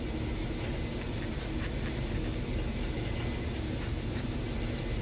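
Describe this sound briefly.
Case IH 1680 combine running steadily while picking up a canola swath: a constant engine drone with the steady hum of the pickup header and threshing machinery, and faint ticks now and then.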